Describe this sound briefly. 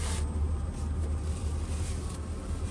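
Steady low rumble of a Boeing 777's cabin noise, heard inside the aircraft lavatory.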